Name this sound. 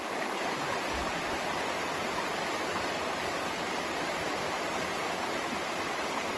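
stream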